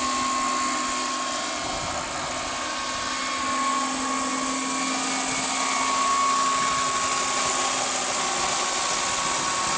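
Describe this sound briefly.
Turbine-powered RC scale model of a Sikorsky S-64 Skycrane helicopter in flight: its model gas turbine gives a steady high whine with a strong hiss above it. The sound swells and eases a little as the helicopter moves about overhead.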